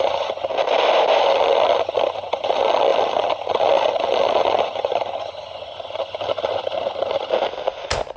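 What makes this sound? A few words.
static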